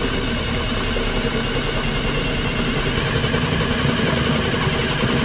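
Cordless drill running steadily as a 25/64-inch bit cuts through a school bus's sheet-metal body panel, then stopping abruptly at the end.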